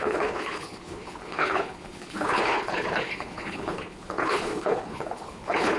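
Cloth towel rubbing and rustling over a rubber ice bag filled with ice chips, the ice shifting inside, in irregular bursts.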